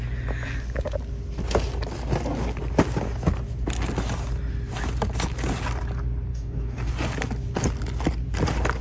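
Scattered clicks and crinkles from plastic-packaged merchandise being handled, at irregular times, over a steady low hum.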